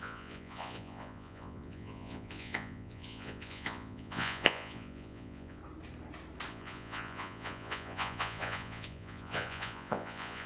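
Clinking and knocking of kitchen things on a stone countertop: a syrup bottle's pump pressed over a glass mason jar of ice, ice shifting in the jar, and bottles and a milk-frother jug picked up and set down. One sharp knock about halfway through, and a quicker run of clinks and taps near the end.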